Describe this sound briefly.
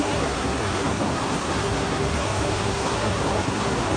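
Whitewater in a fast river current, rushing steadily and loudly close by.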